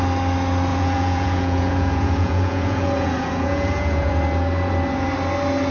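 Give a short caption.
Hydraulic pump and motor of a model RC excavator running with a steady whine and hum.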